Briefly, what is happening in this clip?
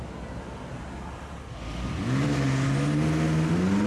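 Supercar engines revving and accelerating away, the pitch climbing, dropping at each gear change and climbing again.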